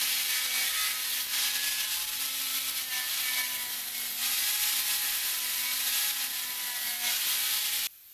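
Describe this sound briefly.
Angle grinder with an abrasive disc running steadily, its disc rubbing along the edge of a pallet-wood armrest to sand it smooth.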